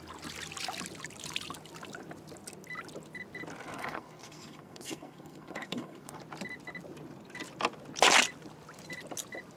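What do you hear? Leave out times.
Water sloshing and trickling around a kayak, with scattered clicks and knocks from gear being handled.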